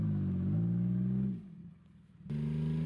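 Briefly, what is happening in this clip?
Jeep Wrangler Rubicon's 3.8-litre V6 engine revving hard as the Jeep churns through deep mud, its pitch rising and falling over and over, with two abrupt breaks.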